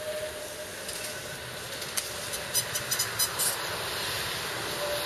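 A Tatra tram passes on snow-covered tracks with a steady rumble and a quick run of clicks about two and a half seconds in.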